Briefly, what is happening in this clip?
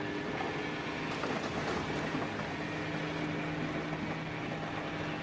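EPS hot melting machine running, its twin-shaft crusher blades tearing expanded polystyrene foam into small pieces over a steady motor hum, with occasional sharp cracks.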